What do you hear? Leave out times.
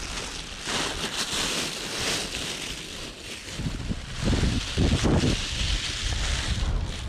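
A thin plastic bag rustling and crinkling in bursts as it is handled and filled.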